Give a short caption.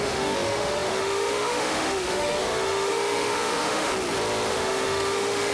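Suzuki SV650's V-twin engine pulling hard through the gears. Its pitch climbs and drops back at each gear change.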